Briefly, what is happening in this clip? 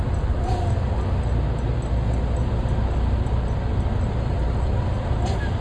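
Semi-truck's diesel engine running under load while reversing the tractor-trailer.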